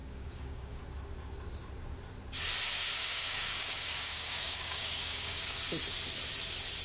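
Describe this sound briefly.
Wet ground onion, tomato and garlic masala paste dropped into hot mustard oil in a frying pan.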